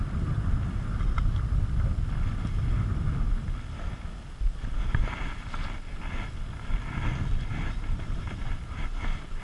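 Steady low rumble of wind buffeting the microphone over choppy water, with a few faint clicks and one sharper knock a little after the middle.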